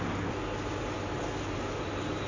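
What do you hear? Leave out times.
A steady machine hum.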